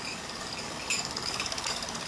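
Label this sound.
toy steam engine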